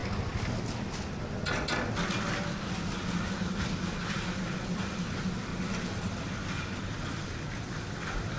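Steady low hum and rumble of a busy street-food stall, with two sharp metal clicks of serving tongs close together about two seconds in.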